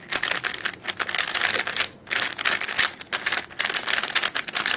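GAN 356 Air SM magnetic 3x3 speed cube being turned fast by hand: a quick, continuous clicking clatter of plastic layers snapping into place, with a brief pause about two seconds in.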